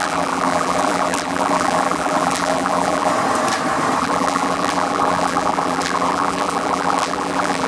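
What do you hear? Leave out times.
Sawmill machinery driven by a one-cylinder steam engine running steadily.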